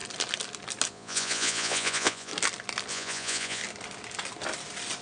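Clear plastic packaging bags crinkling as bagged liquid-cooler parts are handled and lifted out of the box. A quick, dense run of crackles that thins out over the last couple of seconds.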